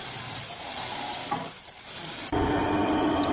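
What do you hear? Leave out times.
Handheld electric stone-cutting saw cutting through a granite slab, its whine wavering as the load on the blade changes.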